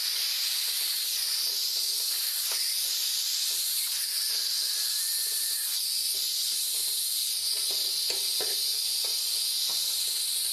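Compressed air hissing steadily out of the open brass drain valve at the bottom of a 20-gallon air compressor tank, blowing condensed water out of the tank. A few light clicks come in the second half as the valve is handled.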